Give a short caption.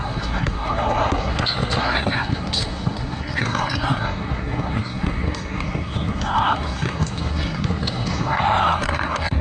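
Live sound of a youth football match: players calling and shouting to each other on the pitch, with the knocks of the ball being kicked over a steady low rumble.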